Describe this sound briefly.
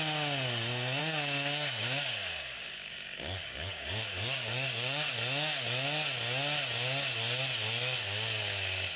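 Stihl MS 361 two-stroke chainsaw cutting into a standing tree trunk, its engine pitch wavering up and down as the chain loads and clears in the cut.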